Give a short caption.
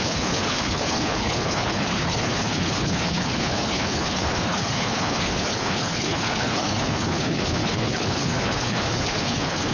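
Steady rain falling: an even, unbroken hiss of drops hitting the ground.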